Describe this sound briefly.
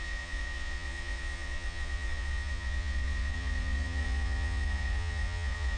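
Two Trees SK1 CoreXY 3D printer running its input-shaper resonance calibration: the print head is shaken rapidly to measure the machine's wobble, making a steady buzzing hum.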